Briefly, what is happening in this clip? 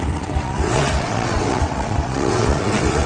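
Motorcycle engine revving in repeated surges, its pitch rising and falling, as the bike climbs the inside of a vertical loop.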